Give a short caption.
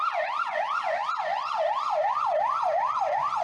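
Ambulance siren in fast yelp mode.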